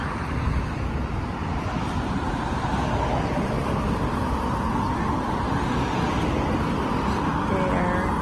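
Steady road traffic noise from cars on a city street, an even rumbling hiss with no single event standing out. A brief faint voice comes in near the end.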